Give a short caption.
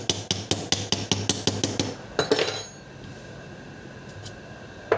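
Sharp metallic clicks and knocks of a spanner working the housing bolts of a car starter motor.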